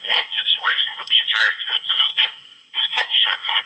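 Speech only: a man talking over a telephone line, his voice thin with the high end cut off, with a short pause about three seconds in.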